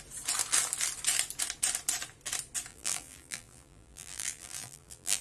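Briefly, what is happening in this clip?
Crisp crackling and rustling of butter paper lining a cake tin.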